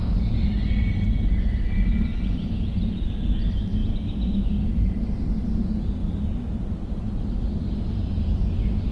Vogelsang, ex Soviet base, Germany - derelict sports hall, outside ambience inside
wind, birds, aircraft crossing, heard inside sportshall through open windows
(SD702, MKH8020)